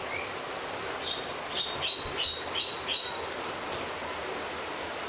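Steady rushing noise, with a quick run of five or six short, high chirps a little over a second in.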